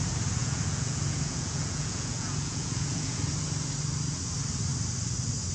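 Steady outdoor background noise: a constant high-pitched hiss over a low hum. It drops out briefly at the very start.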